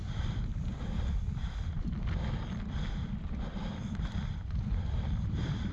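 Wind rushing over an action-camera microphone on a mountain bike moving along a dirt trail, with a steady, loud low rumble from the tyres and bike.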